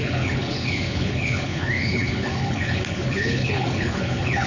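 Animal chirps: many short, high squeaky calls and little rising and falling whistles, one arching call a little before two seconds in, over steady background noise, with one sharp click about three seconds in.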